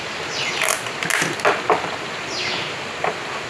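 Long-handled steel socket wrench being worked on bolts: two short scraping slides, each followed by a few sharp metal clicks and clinks.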